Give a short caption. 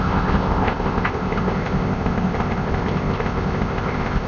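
Tow truck's engine idling steadily close by.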